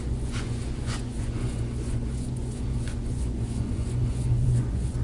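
A steady low hum, with a few faint, soft rubbing swishes of a forearm sliding over an oiled back during deep-tissue massage.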